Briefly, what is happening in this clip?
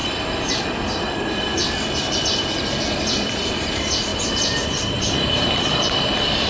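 Steady high-pitched insect drone over a low, even background rumble, with many short high chirps scattered through it.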